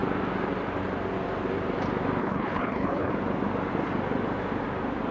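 Boeing 777 freighter's twin GE90 turbofans at takeoff thrust as the jet rotates and lifts off: a steady, even rushing jet noise.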